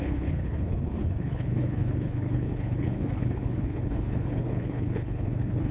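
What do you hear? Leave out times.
A 2012 Victory Vegas 8-Ball's V-twin engine running at road speed, heard from the handlebars with wind rush.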